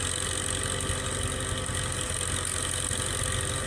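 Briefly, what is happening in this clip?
John Deere tractor's diesel engine running with a tractor-mounted cotton picker, a dense steady machine noise.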